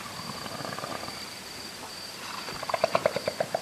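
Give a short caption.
Wild animal calls at a night waterhole.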